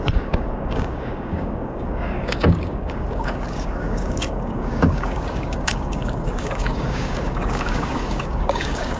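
Kayak paddle strokes: the double-bladed paddle dipping and pulling through calm water, with drips, small splashes and scattered light clicks. A sharp click comes a little under two and a half seconds in.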